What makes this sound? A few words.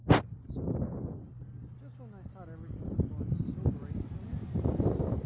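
vehicle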